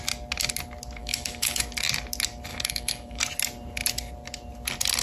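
Hard plastic parts of a Transformers Prime Beast Hunters Ultra Magnus action figure clicking and snapping as they are untabbed and folded by hand: irregular light clicks, thinning out for a second or so in the middle.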